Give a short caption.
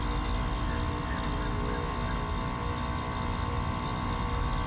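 Lennox Merit heat pump outdoor unit running with a steady hum of several held tones, over a low rumble that rises and falls.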